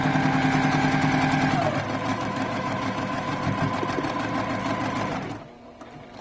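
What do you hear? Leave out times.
Sewing machine stitching a seam through pieced quilt fabric at speed.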